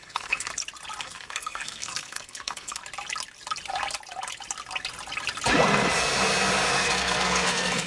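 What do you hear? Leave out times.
Water pouring and splashing into a sump pit.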